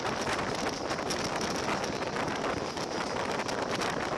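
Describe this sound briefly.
Wind buffeting a microphone held out of a moving passenger train's window, over the steady running noise of the carriages on the rails.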